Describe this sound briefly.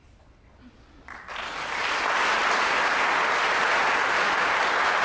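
Audience applause.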